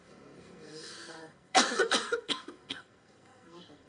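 A woman coughing in a short fit of about five quick coughs, starting a little under two seconds in, the first the loudest, while her throat is being pressed during a neck massage.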